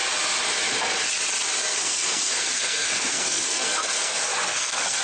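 Vacuum cleaner running steadily with a loud rushing hiss as its wand nozzle is worked over a riveted metal wing structure. The tone of the suction shifts slightly about a second in.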